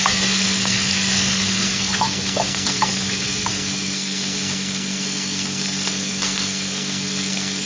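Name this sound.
frying food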